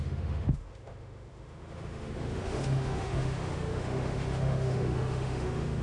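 Side-by-side engine running steadily, with a sharp click a little under a second in. After the click it drops quieter for about a second, then swells back up and holds a steady note.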